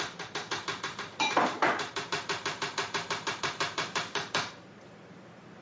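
A spoon tapping rapidly against the top of a Vitamix blender container, about six taps a second, to knock sticky honey off into the jar. The tapping stops abruptly about four and a half seconds in.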